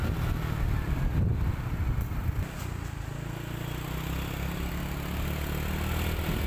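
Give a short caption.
Ride noise from inside a moving small vehicle: its engine running, with wind on the microphone.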